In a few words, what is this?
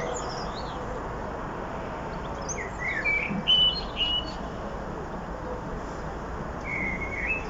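blackbird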